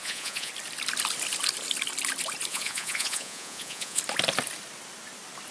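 Mallard ducks bathing in a shallow pool: faint splashing and trickling water, with a louder splash about four and a half seconds in.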